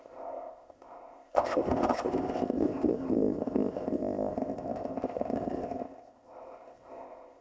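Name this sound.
dirt bike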